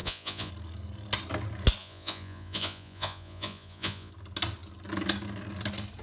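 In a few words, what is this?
spinning top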